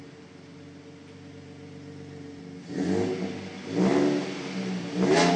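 Ford F-150's 3.3L V6 idling through its aftermarket exhaust, then revved three times in short blips about a second apart, starting about halfway through. It sounds loud and is heard in a concrete underground parking garage.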